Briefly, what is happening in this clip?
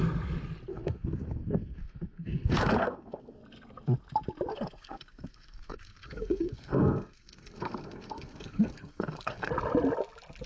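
Water gurgling and sloshing around the camera in irregular swells, with a few sharp knocks.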